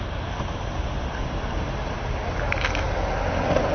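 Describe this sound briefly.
Skateboard wheels rolling on asphalt, a steady rumble.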